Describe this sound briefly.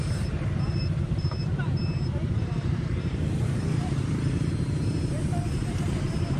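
Motorcycle engine idling steadily, heard close up from the rider's seat.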